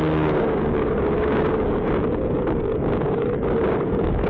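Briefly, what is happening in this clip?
Two-stroke Lambretta GP scooter engine running at a steady cruise, with wind rushing over the handlebar-mounted microphone.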